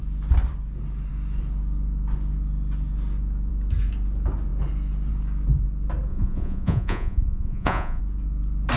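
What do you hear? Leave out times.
A DeWalt circular saw cutting across a thick milled timber post.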